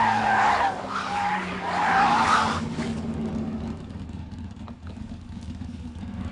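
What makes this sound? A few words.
tire skid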